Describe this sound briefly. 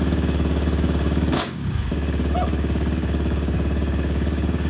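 KTM 350 single-cylinder four-stroke dirt bike engine, big-bored to 365 cc and running on a Vortex aftermarket ECU, idling steadily.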